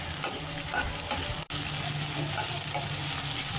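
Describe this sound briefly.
Sliced onions sizzling in hot oil in a metal kadai, frying to brown, with a steel spatula scraping and knocking against the pan as they are stirred.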